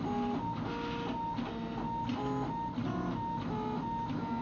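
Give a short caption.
Delta 3D printer's stepper motors whining through a run of short moves.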